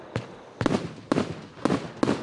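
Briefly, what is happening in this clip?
Pyroworx Flashpoint 30 mm 100-shot compound barrage firing.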